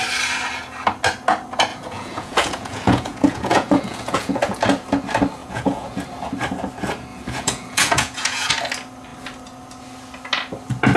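Irregular clicks, knocks and a scrape of hard metal and plastic parts being handled as a CRT monitor's chassis is worked loose in its cabinet.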